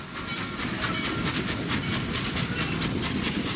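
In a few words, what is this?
steam whistle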